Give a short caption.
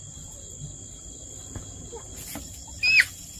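Steady high-pitched drone of crickets or other insects.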